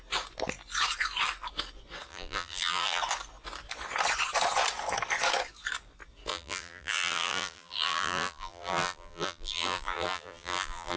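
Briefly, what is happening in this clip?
Close-miked crunching and chewing of frozen ice pieces: dense crackling crunches all through.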